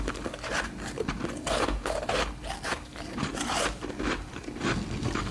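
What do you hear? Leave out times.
Refrozen humidifier frost being bitten and chewed: a dense run of sharp, irregular crunches.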